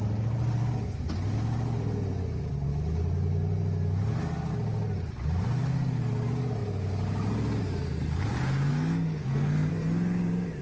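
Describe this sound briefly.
Rock buggy's engine revving loud in repeated bursts, pitch rising and falling, as its tyres spin and claw up a steep rocky ledge.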